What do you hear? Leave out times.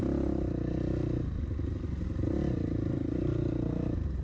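Dirt bike engine ridden hard along a rough single-track trail.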